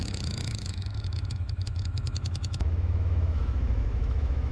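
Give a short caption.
Side-by-side UTV engine running as the machine drives through a tall, overgrown field, its level rising and falling with throttle and terrain.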